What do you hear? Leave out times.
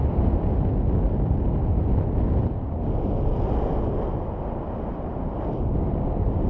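Airflow of paragliding flight buffeting the microphone: a loud, steady rushing wind noise, deepest in the low end, that eases briefly a few times.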